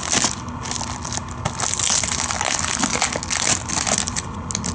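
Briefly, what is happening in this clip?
Clear plastic shrink-wrap being torn and peeled off a Blu-ray case, crinkling in irregular bursts that come and go.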